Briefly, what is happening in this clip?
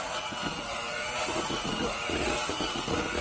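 Electric hand mixer running steadily with a buzzing motor whine, its beaters churning thick cake batter in a glass bowl.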